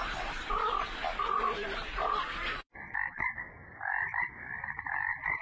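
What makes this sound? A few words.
frog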